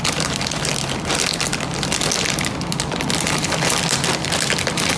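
Clear plastic bag packed with smaller bagged enamel pins, crinkling and rustling as hands pull and work at it, in dense irregular crackles.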